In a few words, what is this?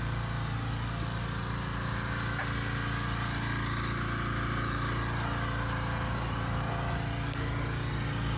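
truck engine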